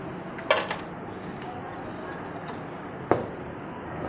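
Two short, sharp knocks about two and a half seconds apart over a steady faint background hiss.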